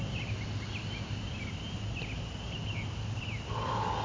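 Outdoor evening chorus of high chirping calls: a steady shrill band with many short chirps over it. A brief hissy noise comes in near the end.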